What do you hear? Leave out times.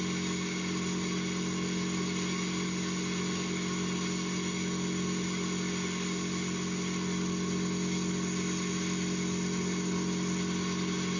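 Ideal Praktik 40 plasma cutter cutting 20 mm black-steel flat bar at 35 amps.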